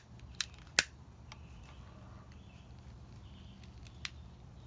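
A few short, sharp clicks over a low, steady background hum: three in the first second and a fainter one about four seconds in.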